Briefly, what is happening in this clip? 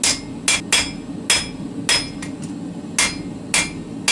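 Hand hammer forging a red-hot spring-steel sword blade on an anvil, each blow ringing.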